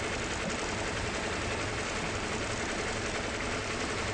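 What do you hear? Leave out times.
Outboard motor of a small inflatable boat running steadily at low speed, an even hum with a couple of faint clicks.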